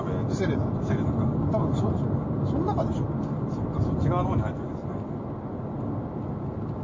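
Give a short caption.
Steady road and engine noise inside the cabin of a Mazda Biante minivan with a 2.0-litre Skyactiv engine, cruising at an even speed.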